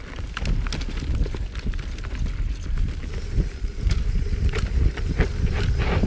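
Wind buffeting a chest-mounted GoPro's microphone while a mountain bike is ridden along a trail, with scattered clicks and knocks from the bike and tyres over the ground, more of them in the second half.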